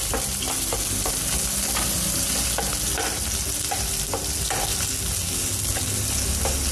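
Diced potatoes and onions sizzling in hot oil in a metal kadai, with a wooden spatula stirring them and knocking and scraping against the pan at irregular moments.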